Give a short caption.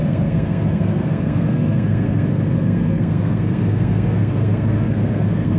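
Ferry boat's engine running steadily under way: a loud, constant low drone.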